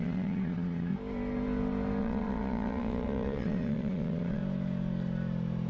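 Yamaha YZF-R3's parallel-twin engine running under the rider, its pitch sliding slowly down as the bike slows. The pitch steps up twice, about a second in and again about three and a half seconds in, each time the bike is shifted down a gear.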